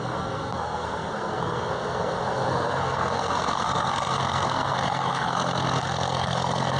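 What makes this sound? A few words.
tractor engine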